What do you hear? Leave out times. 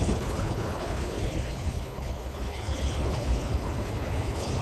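Freight train of enclosed autorack cars rolling past close by.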